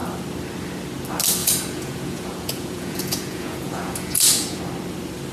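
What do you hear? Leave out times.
Brittle seafood shell from reheated seafood-boil leftovers being cracked and snapped apart by hand. There are several sharp cracks.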